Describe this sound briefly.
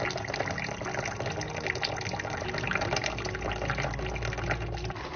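Water poured in a steady stream into a ceramic mug over a green tea bag, splashing as the mug fills.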